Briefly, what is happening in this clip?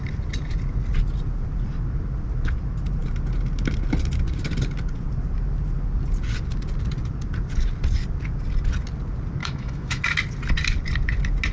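Hand-work on a graphics card: scattered light clicks, taps and small metallic clinks of parts and tools being handled, over a steady low hum.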